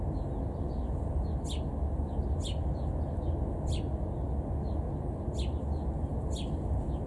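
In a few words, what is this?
bird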